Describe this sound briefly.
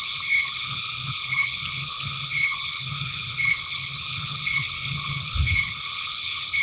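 Steady outdoor chorus of frogs and insects.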